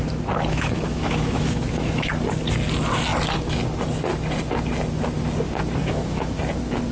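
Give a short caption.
Close-miked chewing of a roll of crisp dried laver wrapped around rice and mustard-leaf kimchi: faint crunchy bites and mouth clicks.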